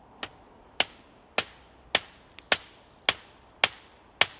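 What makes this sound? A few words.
wattle wall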